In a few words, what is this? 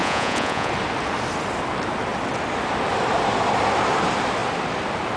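wind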